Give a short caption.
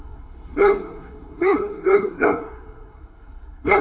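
A dog barking repeatedly: single barks and quick runs of three to five, with short pauses between.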